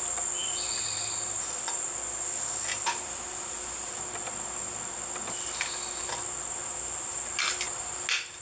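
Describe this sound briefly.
Sharp metal clicks and clinks, scattered irregularly, as a microwave oven magnetron is taken apart with a screwdriver and pliers and its metal housing and parts knock against the tools. Under them is a steady high-pitched drone of insects.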